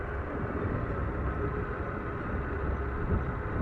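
Motorcycle engine running at a steady, easy pace with wind noise over a helmet-mounted camera's microphone.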